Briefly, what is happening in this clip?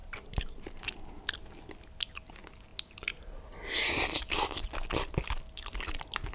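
Close-miked chewing of cheesy spaghetti bolognese: a run of small wet mouth clicks.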